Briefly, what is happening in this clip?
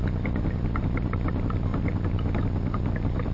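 Underwater ambience heard through a GoPro's sealed housing on a riverbed.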